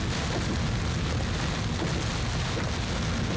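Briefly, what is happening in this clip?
Heavy rain pouring steadily, a dense hiss with a strong low rumble underneath.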